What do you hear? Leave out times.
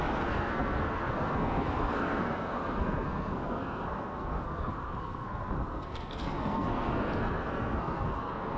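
Wind buffeting the microphone in a loud, steady rush.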